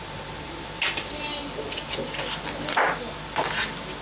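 A picture book's page being turned by hand: a soft click about a second in, then a brief paper swish about three seconds in, with a few small handling sounds after it.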